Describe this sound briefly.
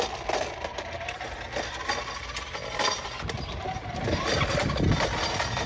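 Handling noise from a power cable being fished and pushed around the brake lines in a car's engine bay: irregular scrapes, rustles and clicks over a low steady rumble.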